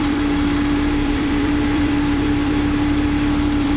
Sound effects > Vehicles
2003 New Flyer D40LF Transit Bus #1 (MiWay 0317)
I recorded the engine and transmission sounds when riding the Mississauga Transit/MiWay buses. This is a recording of a 2003 New Flyer D40LF transit bus, equipped with a Cummins ISL I6 diesel engine and Voith D864.3E 4-speed automatic transmission. This bus was retired from service in 2023.
bus, d40lf, d40lfr, driving, engine, miway, public, transit, transmission, voith